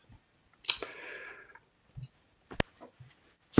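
A quiet pause holding a few scattered clicks, the sharpest just after the midpoint, and a short hiss about half a second in.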